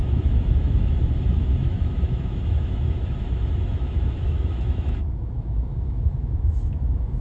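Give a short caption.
Road and engine noise inside a moving car's cabin: a steady low rumble.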